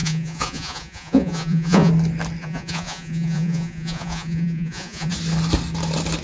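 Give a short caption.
Small plastic clicks and scrapes as hands work the clips out of a Tesla Model 3/Y steering column shroud.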